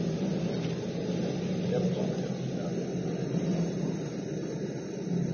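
Two hornets fighting, their wings giving a steady low buzz throughout.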